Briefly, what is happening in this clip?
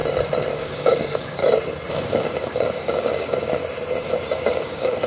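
Coleman gas camping lantern hissing steadily.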